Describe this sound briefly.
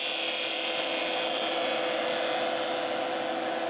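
Homemade PWM-modulated flyback plasma speaker and class-D amplifier rig running, giving a steady electrical hiss and buzz with two steady hum tones.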